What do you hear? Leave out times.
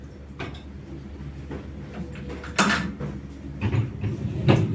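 Dishes and cutlery clattering as they are handled, a run of separate clinks and clanks.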